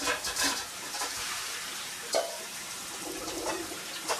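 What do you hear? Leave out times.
Food deep-frying in hot oil: a steady sizzle with scattered sharp pops and clicks.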